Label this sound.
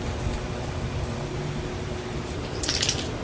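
spray can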